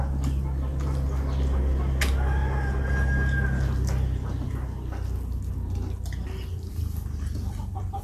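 Eating by hand from a steel bowl: fingers mixing rice and chicken against the metal, with scattered soft clicks, over a low steady hum that eases off about halfway through. A faint held call sounds in the background a little over two seconds in.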